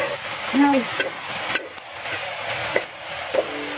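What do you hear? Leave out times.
Stir-fry sizzling in an electric skillet, with frequent short clicks and scrapes of a spatula and wooden spoon tossing tofu, bean sprouts and chives in the pan.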